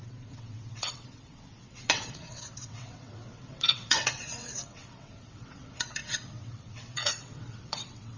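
Cooked instant noodles being transferred onto a ceramic plate, with scattered sharp clinks and taps of kitchen utensils against the plate, some in quick pairs, over a faint low hum.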